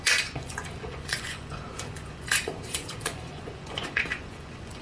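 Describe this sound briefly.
Snow crab legs being cracked and eaten: a scatter of sharp shell cracks and clicks.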